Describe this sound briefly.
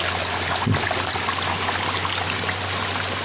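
Spring water trickling down a moss-covered rock face and running over stones in a small creek: a steady, fairly faint rush of water, with a few small clicks and knocks.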